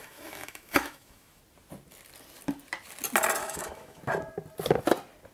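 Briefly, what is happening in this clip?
Cardboard packaging rustling and hard plastic and metal hand-blender parts knocking and clinking as they are lifted out and set down.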